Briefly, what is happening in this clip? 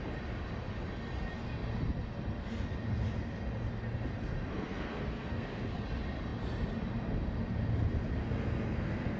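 Train rolling past on the rails.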